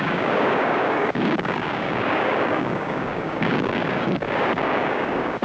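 Naval gunfire and shell explosions in a continuous loud din, with several sharp reports breaking through it.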